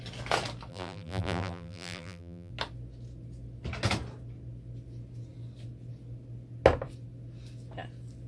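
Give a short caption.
Metal hand tools clattering and clicking as they are rummaged through in a tool drawer.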